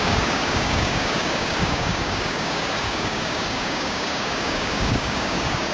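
Wind blowing on the microphone: a steady rushing hiss with uneven low rumbling buffets, two stronger gusts thumping about four and a half and five and a half seconds in.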